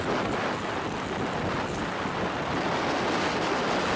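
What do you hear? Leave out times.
Steady wind rush over the microphone of a camera on a moving motorcycle, with the bike's engine and road noise underneath.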